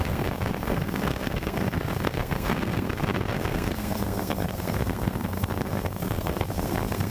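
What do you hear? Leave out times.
Drone's propellers and motors whirring close up as it lifts off and flies low over the ground, a steady hum mixed with rushing air.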